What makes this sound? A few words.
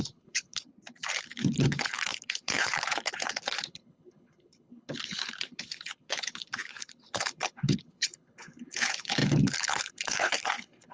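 plastic wrapper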